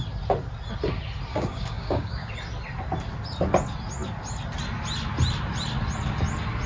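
Wild birds calling: short separate calls, then a fast run of about ten high repeated notes in the middle. A low rumble beneath swells near the end.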